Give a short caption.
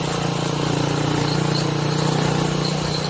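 Motorcycle engine of a moving tricycle (motorcycle with sidecar) running steadily under way, with a steady low hum.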